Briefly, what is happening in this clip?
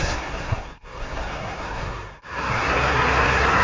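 Pickup truck engine started and running, heard in short cut-together pieces.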